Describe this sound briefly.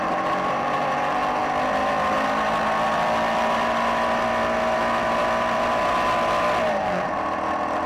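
Formula Vee race car's air-cooled Volkswagen flat-four engine at racing speed, heard from the cockpit.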